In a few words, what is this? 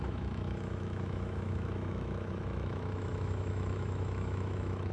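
plate compactor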